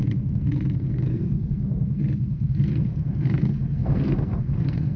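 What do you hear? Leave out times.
Can-Am Renegade XMR 1000R ATV's V-twin engine running loud and steady under load through boggy ground, heard up close from the handlebars.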